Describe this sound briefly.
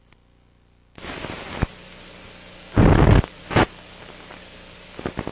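Bursts of hiss and crackle from a worn, many-generation videotape and film transfer over a steady low hum.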